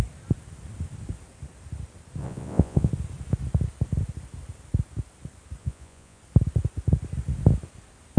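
Irregular low thumps and rumbles on a phone's microphone. They come in clusters, the busiest about halfway through and again near the end.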